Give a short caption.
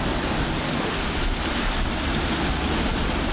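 Sea waves rushing past a sailing catamaran under way, with wind buffeting the microphone, a steady noise.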